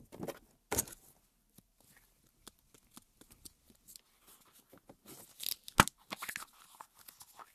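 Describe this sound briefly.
Hands handling small rubber fidget toys and a plastic capsule: scattered rustles, taps and clicks.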